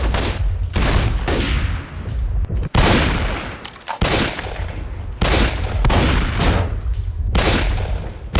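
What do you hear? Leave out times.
Rapid gunfire in volleys.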